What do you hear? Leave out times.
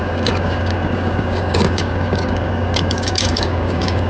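Box cutter slitting packing tape on a cardboard box: a few scattered clicks and scrapes.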